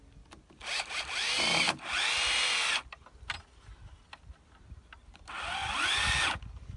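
Cordless drill running into pallet wood in three runs of about a second each, its motor whine rising as it spins up and then holding. Two runs come back to back about a second in, and a third comes about five and a half seconds in.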